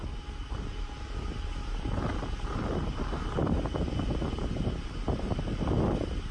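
Wind buffeting the microphone in irregular gusts over a steady low rumble, aboard a moving cruise ship at sea.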